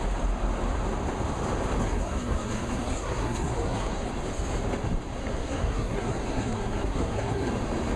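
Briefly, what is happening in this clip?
Freight train of tank cars rolling by: a steady rumble of steel wheels on rail, with a few sharper clacks.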